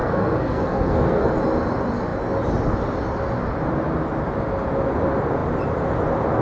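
Boeing 747-8 jetliner on approach, its four GEnx turbofan engines giving a steady low rumble with a faint hum held underneath.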